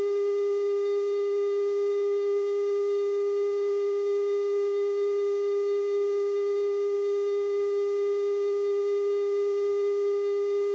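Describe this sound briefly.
Television station's 420 Hz test tone, sent with color bars while the station is off the air after sign-off: one steady, unbroken pitch with faint higher overtones.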